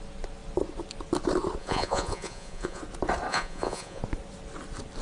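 Scattered small clicks and short scrapes of a spoon scooping capsaicin sauce into a bowl of seasoning sauce, picked up close to the microphone.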